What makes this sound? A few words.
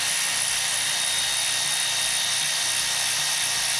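power ratchet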